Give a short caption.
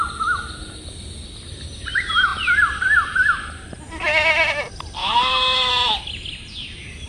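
Farmyard animal sounds laid over the picture.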